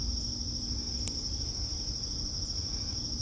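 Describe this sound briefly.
Steady chorus of crickets, a continuous high-pitched trill, with a few faint clicks in between.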